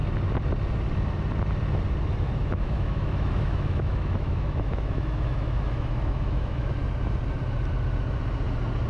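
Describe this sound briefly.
Triumph Street Twin's parallel-twin engine and exhaust running steadily under way, holding an even pace with no sharp revving.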